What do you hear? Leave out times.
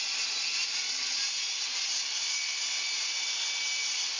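10-inch table saw ripping a thick board lengthwise: a loud, continuous cutting noise over the motor's hum, which sags under the load of the thick wood.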